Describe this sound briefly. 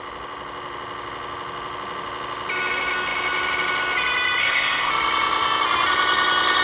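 Radio-controlled John Deere 9RX model tractor driving toward the listener: the whine of its electric drive mixes with the simulated engine sound that its onboard sound module plays through a small speaker.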